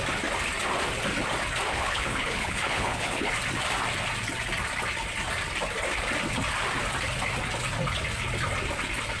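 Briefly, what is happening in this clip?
Water poured from a dipper splashing over small wet dogs and onto a tiled floor.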